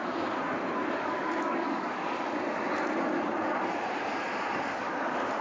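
Gulfstream business jet on final approach with landing gear down: the steady rush of its twin turbofan engines, with a faint high whine.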